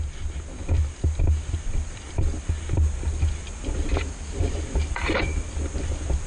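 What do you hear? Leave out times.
Footsteps and bumps of the camera rig as a player walks through overgrown brush, with leaves and twigs brushing past.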